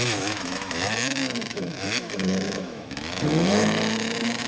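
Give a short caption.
Enduro dirt bike engine revving hard under load on a steep climb, its pitch rising and falling again and again as the throttle is worked.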